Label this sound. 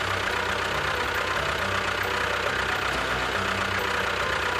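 tractor engine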